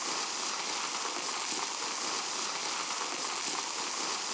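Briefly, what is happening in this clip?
Fine sand pouring in a steady, even hiss that holds without a break.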